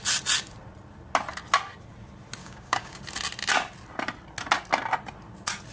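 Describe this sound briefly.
A plastic toy knife sawing back and forth through plastic toy fruit and vegetables on a plastic cutting board.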